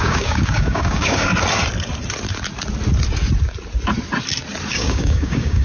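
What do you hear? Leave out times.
Young African elephants breathing through their trunks right at the microphone, with rustling and small knocks as skin and branches brush past.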